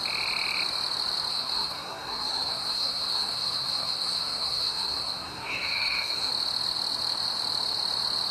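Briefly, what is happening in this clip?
Night chorus of frogs.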